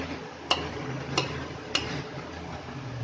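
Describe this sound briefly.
A hand mixes thick batter in a stainless steel bowl.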